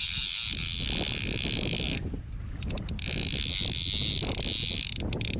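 A fishing boat's diesel engine running steadily under way, a dense low rumble. Above it is a hiss that drops out briefly twice.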